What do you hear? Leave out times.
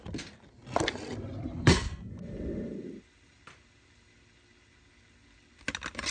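Camera being handled and moved.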